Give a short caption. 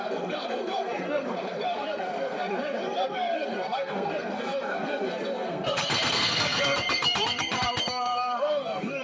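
Many voices praying aloud at once, a continuous babble of overlapping speech with no words standing out.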